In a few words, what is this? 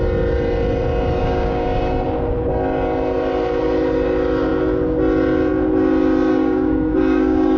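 train horn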